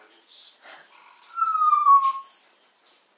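African grey parrot vocalising: faint, quiet chatter, then one loud whistled note about one and a half seconds in that slides slightly downward and lasts under a second.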